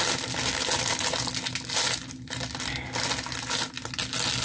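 Clear plastic packaging crinkling as it is handled and crumpled, with a couple of brief pauses.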